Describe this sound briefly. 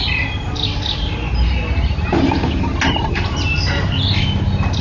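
Birds chirping, short falling whistles and chirps coming thick and fast.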